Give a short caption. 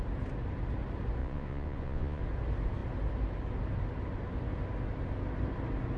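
Steady low background rumble with a few faint steady hums running under it. There are no distinct events.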